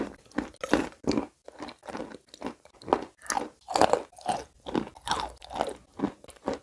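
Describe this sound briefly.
Close-miked mouth sounds of eating a thick, wet paste off a spoon.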